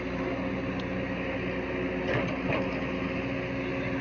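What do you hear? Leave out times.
An engine running steadily with an even hum.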